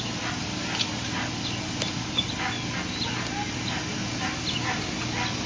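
Long-haired Weimaraner puppies at rough play, giving many short, high yips and squeaks over a steady low hum.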